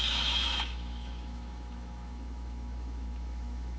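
Hiss of a vape being drawn on: air rushing through a freshly dripped atomizer as its coil fires, cutting off about a second in. A faint steady low hum follows.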